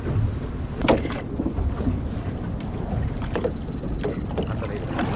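Wind buffeting the microphone over small-boat water noise, water lapping against the hull of a small open fishing boat on choppy sea, with a few short knocks scattered through.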